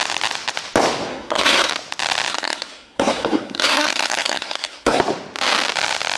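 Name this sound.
fireworks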